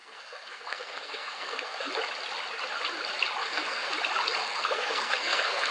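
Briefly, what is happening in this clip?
Stream water trickling and gurgling, fading in from silence and growing slowly louder while staying faint.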